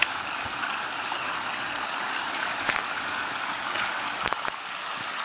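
Water of a small pondless waterfall splashing and gurgling steadily down stacked rocks into a gravel basin, with a few sharp clicks over it.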